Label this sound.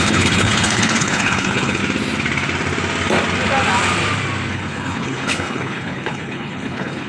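vehicle engine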